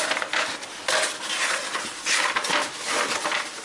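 An old roll of stiff paper being lifted from its cardboard box and unrolled by hand: irregular rustling and crackling with small sharp clicks and knocks.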